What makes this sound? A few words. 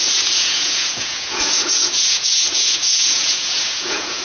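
rubbing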